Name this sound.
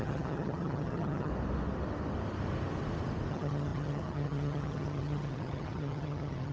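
vehicle engine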